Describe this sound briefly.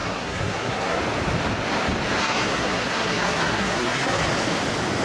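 Ocean surf breaking and rushing, a steady wash of noise with wind buffeting the microphone. The noise changes abruptly a few times where clips are joined.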